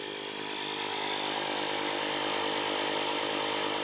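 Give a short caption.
Portable electric tyre inflator running steadily while pumping up a van tyre.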